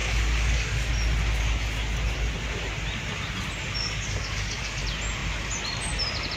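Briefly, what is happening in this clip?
Steady outdoor background hiss with birds chirping here and there.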